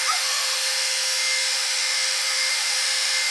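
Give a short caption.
A handheld power tool running at a steady speed with a constant high whine and abrasive rasp, sanding the scratches out of the friction surface of a Yamaha Axis 90 scooter's clutch bell.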